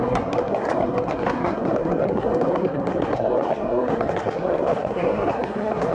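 Skateboard wheels rolling over stone pavement: a steady gritty rolling noise dotted with frequent sharp clicks.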